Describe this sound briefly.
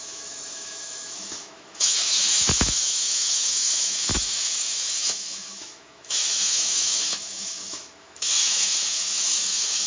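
CNC plasma cutter torch arc hissing loudly as it cuts sheet metal.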